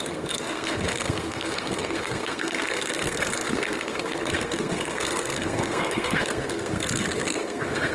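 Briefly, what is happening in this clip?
Bicycle rolling along a rough, patched tarmac road: steady tyre noise with a faint hum and scattered clicks and rattles from the bike.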